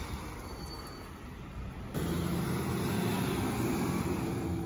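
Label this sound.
bus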